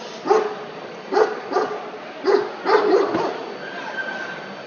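A dog barking, about seven short barks, several coming in quick pairs, then falling quiet for the last second and a half.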